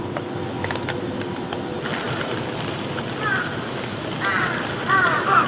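A crow cawing in a few short runs from about halfway through, over a steady hiss of rain.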